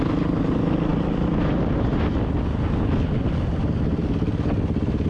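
Dirt bike engine running steadily, a low, rapidly pulsing drone.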